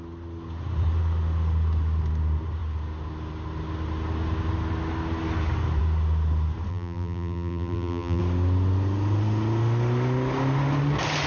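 Vauxhall Corsa VXR's turbocharged 1.6-litre four-cylinder engine under way, heard from inside the car. It pulls at fairly steady revs, then the revs climb for a few seconds near the end, and as they fall a single loud crack goes off.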